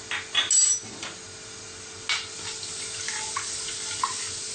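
A spatula clattering and knocking against an aluminium karahi, loudest near the start, with a sharp click a couple of seconds in, as whole cumin seeds fry in hot oil.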